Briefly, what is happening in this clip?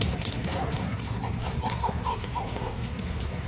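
Weimaraner puppies eating and drinking: many small clicks and crunches of kibble and lapping at water and food bowls, with occasional short, rising puppy whimpers. Late on there is one brief, louder rushing burst of noise.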